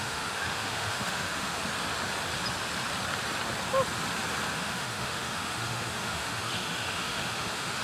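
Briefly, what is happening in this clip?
Steady outdoor background noise with no clear single source.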